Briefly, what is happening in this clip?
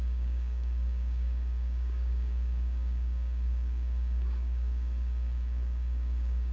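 Steady low electrical mains hum.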